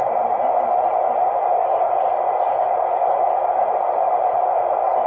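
Dull, steady static hiss from a CB radio receiver, with no voices coming through.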